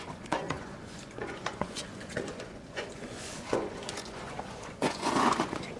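Irregular footsteps and sharp knocks from boots on a locomotive's metal steps and floor as someone climbs aboard. A longer rustle of clothing and handling comes about four and a half seconds in.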